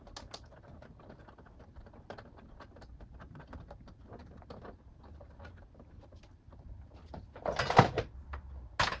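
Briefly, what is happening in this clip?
Cable plugs being handled and pushed into the sockets of a desktop tower and a monitor.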